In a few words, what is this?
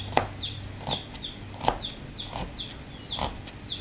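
rooster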